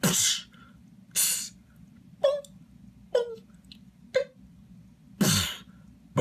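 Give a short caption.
Mouth drums (beatboxing) by a man.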